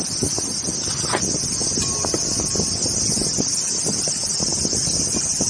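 Steady high-pitched drone of insects calling. Over it come the short crisp crunches and taps of a knife cutting through a cabbage and its leaves being pulled apart, with one sharper tap about a second in.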